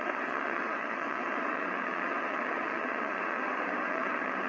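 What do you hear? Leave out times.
CB radio receiver hissing with static on an open channel between transmissions, no station coming through.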